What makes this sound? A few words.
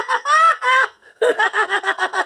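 laughter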